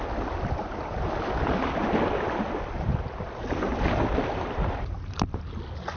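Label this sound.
waves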